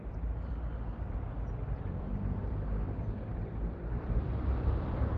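City street traffic: vehicle engines running close by, a steady low rumble that grows louder near the end.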